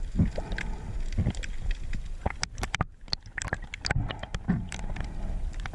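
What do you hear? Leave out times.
Water gurgling and rushing with scattered clicks and low swells, heard underwater and at the surface as a diver swims.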